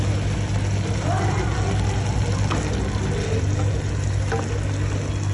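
Masala gravy sizzling softly in a frying pan over a steady low hum, with a couple of light knocks as fried jackfruit pakoras are slid in from a steel plate.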